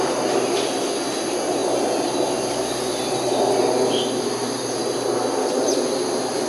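Steady insect chorus: several high, thin tones held level throughout, over an even background hiss.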